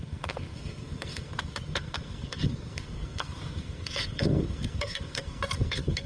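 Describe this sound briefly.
Metal spoon scraping and clinking against a ceramic plate: runs of sharp clicks in two clusters, with a few dull knocks, over a low steady rumble.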